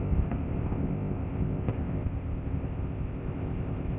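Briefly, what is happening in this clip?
Harley-Davidson Shovelhead V-twin motorcycle under way, its engine and exhaust running steadily as a deep rumble, mixed with wind noise on the handlebar-mounted microphone.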